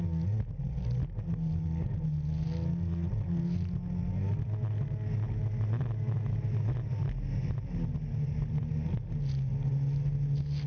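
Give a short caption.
Jet ski engine running at speed, its pitch rising and falling with the throttle, with water rushing and spray slapping against the hull.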